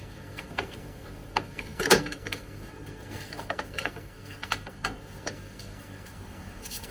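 Scattered clicks and knocks of plastic trim panels being handled and clipped into place, the loudest knock about one and a half seconds in, over a steady low hum.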